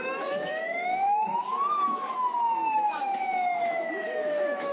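Fire-truck siren wailing: one slow rise in pitch that peaks about two seconds in, then a long slow fall.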